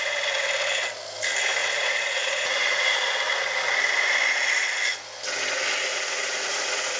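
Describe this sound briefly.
Belt grinder running with a steel hammer head pressed against the abrasive belt, grinding its sides flat: a steady, loud grinding with a high whine.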